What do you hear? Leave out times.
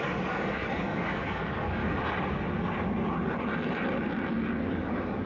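Avro Vulcan's four Rolls-Royce Olympus turbojets as the delta-wing bomber flies toward the crowd on approach with gear down.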